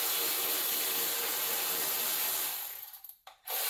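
Cordless electric ratchet with a 10 mm socket whirring as it runs a bolt out on the engine, stopping briefly near the end and starting again.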